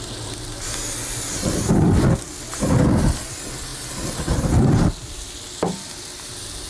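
Beef heart kebabs and potatoes sizzling on a hot grill, with three bursts of aerosol cooking spray hissing onto the food about one and a half, two and a half and four and a half seconds in. A sharp click follows about five and a half seconds in.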